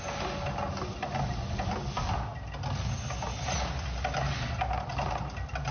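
Gas flame effects of the Mirage volcano erupting: a loud rushing hiss of fire jets over a steady low rumble.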